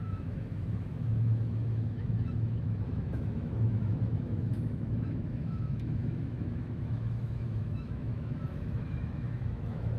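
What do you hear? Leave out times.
Double-stack container train rolling past at close range: a steady, even rumble of the well cars' steel wheels on the rails.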